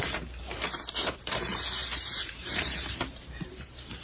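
A paper circle, folded in quarters, being opened out and pressed flat on a table by hand: soft rustling with a few sharp paper crackles.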